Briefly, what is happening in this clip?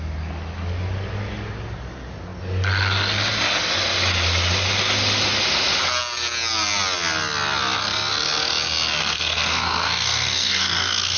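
A low hum.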